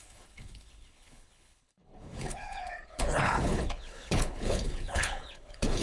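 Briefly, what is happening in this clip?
Rustling and scraping of soiled bedding and droppings being cleared out by hand, with chickens clucking and a few knocks.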